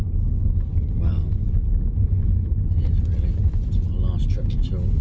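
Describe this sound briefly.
Car being driven, heard from inside the cabin: a steady, loud low rumble of engine and road noise.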